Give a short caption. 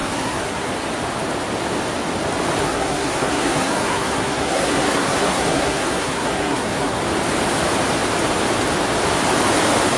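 Outdoor wind noise: a steady rushing hiss that swells and eases.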